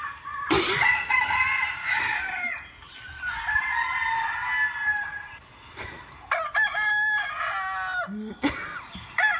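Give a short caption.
Recorded rooster crowing and clucking played from an iPhone's speaker: a run of repeated calls, broken by a few sharp knocks.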